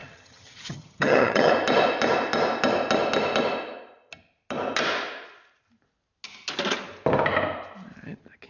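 A hammer striking metal four or five times while the seal is knocked out of a dirt bike's clutch cover. Each blow leaves a ringing metallic tone that dies away over a second or two; the blow about a second in is the loudest and rings longest.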